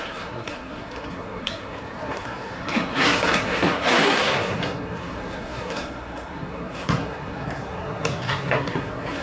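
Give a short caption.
Rustling and crinkling from a foil-lined insulated delivery bag and its wrapped contents being unpacked.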